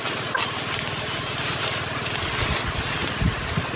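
A trapped rooster gives one short call about half a second in. A few low thumps follow in the second half.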